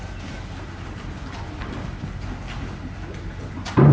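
A horse's hooves stepping slowly over soft dirt-and-hay arena footing: faint, irregular soft footfalls, with a louder thump right at the end.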